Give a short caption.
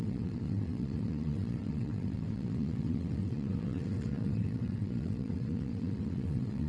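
Airliner cabin noise heard from a window seat over the wing.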